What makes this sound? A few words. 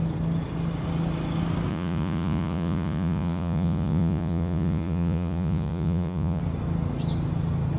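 birds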